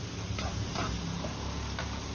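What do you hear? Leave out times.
Two metal spatulas scraping and stirring across a large flat pan as an oyster and taro omelette fries in oil, sizzling steadily, with frequent sharp clicks where the spatulas strike the pan.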